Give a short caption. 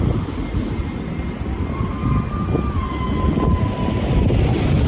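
City street traffic.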